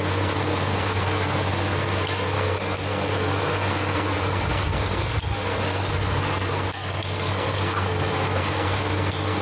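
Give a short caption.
Metal spoons and forks clinking and scraping against a ceramic bowl of noodle soup, in irregular short strikes, some with a brief ring, and noodles being slurped. A steady low hum runs underneath.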